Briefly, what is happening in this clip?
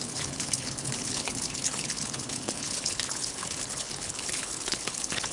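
Snowmelt dripping from the edge of a thatched straw roof: many drops falling at once and striking below in a dense, even spatter of small ticks over a soft hiss. This is the thatch shedding the meltwater of a heavy snowfall.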